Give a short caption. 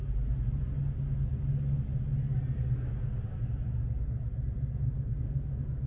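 Steady low rumble of a large indoor exhibition hall's background noise.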